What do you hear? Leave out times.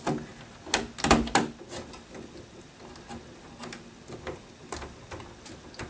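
Insulated electrical wires being handled and fed into a metal breaker panel: scattered light clicks, taps and rustles.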